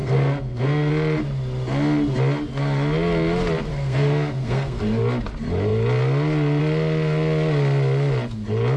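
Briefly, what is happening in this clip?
Offroad race car's engine heard from inside the cabin.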